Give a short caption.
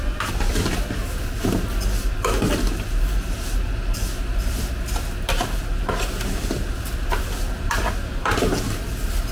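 Brittle dried dough sheets snapping and crackling as they are broken up by hand, a string of sharp separate cracks over a low hum.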